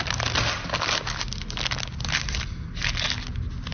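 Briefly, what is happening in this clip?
Small clear plastic bags of bolts and hardware crinkling and rustling as they are handled, in irregular bursts.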